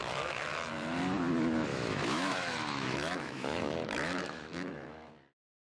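Honda CRF450 single-cylinder four-stroke motocross engine revving up and down as the throttle is worked over the jumps, rising sharply in pitch several times. The sound cuts off suddenly near the end.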